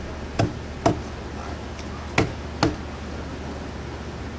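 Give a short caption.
Knife hitting a cutting board as a mullet fillet is trimmed for sashimi: about a dozen sharp knocks, irregularly spaced and often in pairs.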